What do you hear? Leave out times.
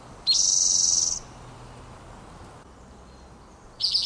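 Spotted towhee singing.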